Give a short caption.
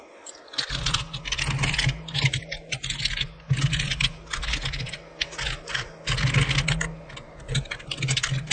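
Typing on a computer keyboard.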